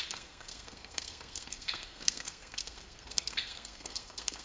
Inside one of the caves created by miners of the gray stone.